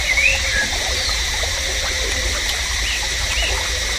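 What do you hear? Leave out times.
Forest ambience: insects droning steadily on several high tones.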